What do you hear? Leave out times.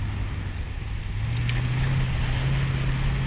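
Car engine running as it drives along a gravel road.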